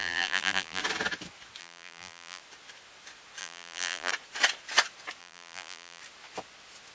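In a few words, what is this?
wood scraping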